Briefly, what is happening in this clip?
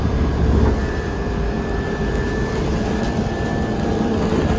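Steady hum and hiss inside a ČD InterJet passenger coach, from its ventilation and on-board electrical equipment.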